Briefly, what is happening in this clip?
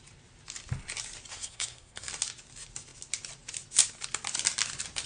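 Clear plastic trading-card holders being handled on a table: crinkling and clicking plastic.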